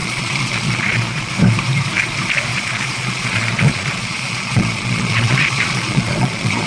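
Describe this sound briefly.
Water rushing and splashing along the hull of a J/24 sailboat running downwind at about 7 knots, with wind gusting on the microphone in irregular low rumbles.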